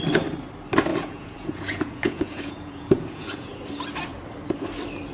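Scattered sharp clicks and taps of metal serving tongs against the shells of salted crabs and a china plate, over a low steady hum.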